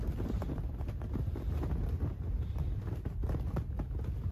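Light, irregular crunching clicks in packed snow over a steady low rumble of wind on the microphone.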